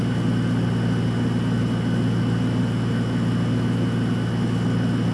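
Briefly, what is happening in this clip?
Steady low hum with a thin, steady high-pitched tone over it: constant room background noise.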